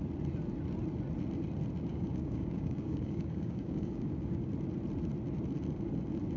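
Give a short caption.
Steady low cabin noise inside a Boeing 737-900 in flight, from its CFM56-7B jet engines and the airflow along the fuselage, holding even throughout.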